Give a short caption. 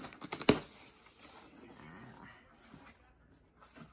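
Cardboard shipping box being torn open by hand.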